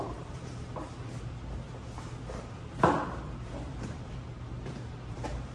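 Folded PVC shell of an inflatable bathtub being unfolded and shaken out by hand: steady rustling and crinkling of the plastic, with three louder flaps: one at the start, one about three seconds in and one near the end.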